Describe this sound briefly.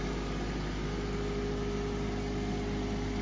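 Kaeser M27 mobile compressor's Kubota diesel engine running at a steady speed.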